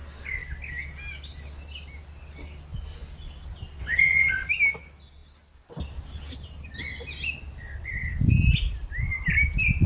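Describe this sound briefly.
Several small birds singing and chirping, short warbled phrases one after another, over a steady low hum.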